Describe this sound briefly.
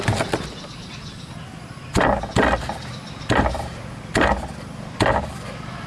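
A pestle pounding wet spice paste in a stone mortar.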